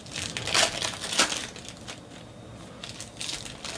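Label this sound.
foil wrapper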